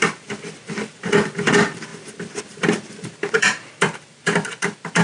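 Screwdriver turning the screw terminals of an Ender 3 power supply down onto crimped fork connectors: soft, irregular small clicks and scrapes of metal on metal.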